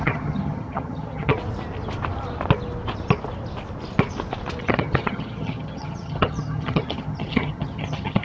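A basketball bouncing, about a dozen single bounces at uneven intervals of roughly a second, with three in quick succession a little past halfway; the first bounce is the loudest.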